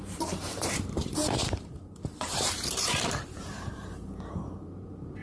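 Hockey stick blade scraping and knocking on a concrete floor, a quick run of rough strokes with one louder hit partway through, then quieter for the last couple of seconds.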